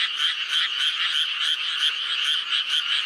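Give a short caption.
A dense chorus of many frogs croaking at once, a continuous mass of rapid, overlapping pulsed calls.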